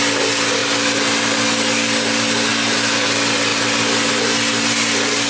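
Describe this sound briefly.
Drywall texture hopper gun spraying texture mud onto a ceiling.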